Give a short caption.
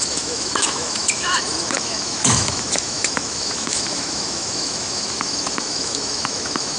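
Tennis ball struck by rackets.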